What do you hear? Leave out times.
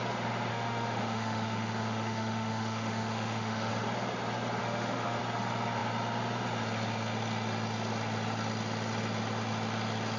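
Diesel engine of a Caterpillar tracked machine running steadily close by, a constant low drone.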